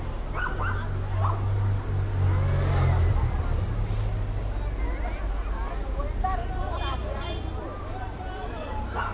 early evening at the beach promenade, traffic passing by, people stroll along with flip flops a dog barking continously
soundmap international: social ambiences/ listen to the people in & outdoor topographic field recordings
via roma, 2 August 2009